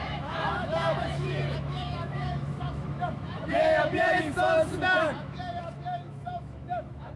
Sudanese Protest, Calgary City Hall
Sudanese-Canadian protest of Omar-Al Bashir
5 June 2011, ~05:00